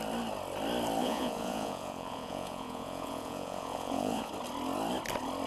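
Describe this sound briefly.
Enduro dirt bike engine running under way, its pitch rising and falling with the throttle. It gets louder.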